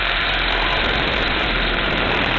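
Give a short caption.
Multiplex Funcopter electric RC helicopter's motor and rotor running steadily in flight, heard from its onboard camera as a loud continuous drone whose pitch steps a little a few times as the throttle changes.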